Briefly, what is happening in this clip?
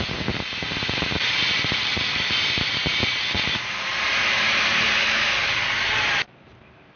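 Angle grinder with a cutting disc grinding into the old bearing on a Toyota Tamaraw FX axle shaft held in a vise, cutting it off rather than heating it so the axle steel is not softened.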